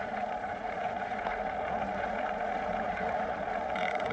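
Bicycle rolling along a paved street: a steady whir of tyres and drivetrain, with a single sharp click near the end.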